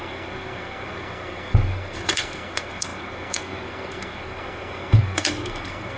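Small hand tools being handled at a jewellery bench: two dull knocks about three seconds apart, each followed by a few light, sharp clicks, as tweezer nose pliers are taken up and set against the silver wire prongs.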